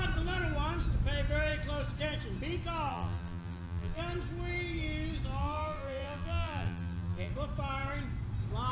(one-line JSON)
{"title": "Old Abilene Town, near 215 SE 5th St, Abilene, KS, USA - Old Abilene Town Gunfight (Intro)", "date": "2017-08-27 16:02:00", "description": "*Caution: Loud sound at 1:27* Actors, portraying Wild Bill Hickok and others, begin their western gunfight show with a safety speech. An aluminum can is shot to demonstrate the danger posed by a blank cartridge. The diesel engine used by the Abilene & Smoky Valley Railroad maneuvers in the background. Stereo mics (Audiotalaia-Primo ECM 172), recorded via Olympus LS-10.", "latitude": "38.91", "longitude": "-97.21", "altitude": "348", "timezone": "America/Chicago"}